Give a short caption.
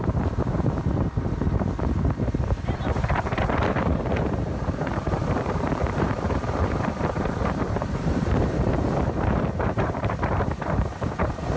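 Outboard-powered boat running fast over open sea: heavy wind buffeting on the microphone over the running outboard motor and the rush of water from the wake.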